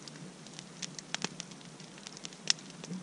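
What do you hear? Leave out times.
Siberian log fire crackling, with scattered sharp pops over a faint hiss.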